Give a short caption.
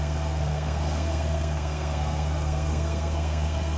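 Kubota U55-4 mini excavator's diesel engine running steadily with a deep hum while the boom and bucket are worked.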